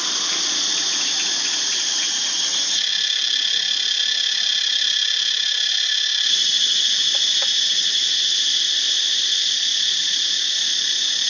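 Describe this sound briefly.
A loud chorus of cicadas: a steady, shrill, high-pitched drone whose tone shifts abruptly a few times.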